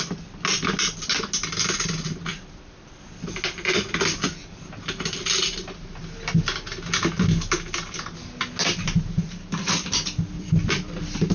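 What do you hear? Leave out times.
Barn door hanger hardware handled and fitted by hand: irregular metal clicks and clinks of bolts, washers and roller wheels going onto the steel straps.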